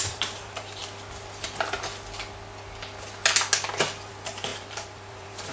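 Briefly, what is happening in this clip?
A small paper instruction booklet being opened and handled: soft, irregular rustles and light clicks of paper coming in a few short bunches, over a faint steady hum.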